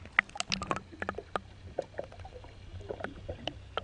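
Shallow water lapping and gurgling close by, with irregular small splashes and clicks over a low steady rumble.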